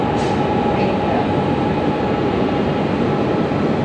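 Cat Linh–Ha Dong metro train running along the track, heard from inside the carriage: a steady rumble with a steady whining tone above it. A brief hiss about half a second in.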